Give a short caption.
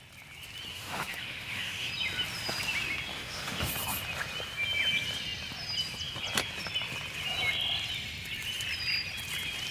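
A dawn chorus of birds chirping and singing steadily, with scattered knocks and rustles from a pop-up hunting blind and tripod being set up.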